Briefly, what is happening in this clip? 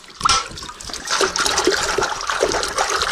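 Water splashing and trickling as fish scales are rinsed off after handling trout.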